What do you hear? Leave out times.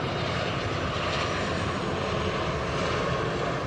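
CFM56 turbofan engines of Boeing 737-800 airliners on low final approach, a loud, dense jet rush.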